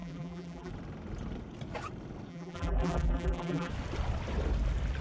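Low steady rumble aboard a small boat on open water, then a little under three seconds in it turns suddenly louder: wind buffeting the microphone, with water sloshing and splashing at the side of the boat.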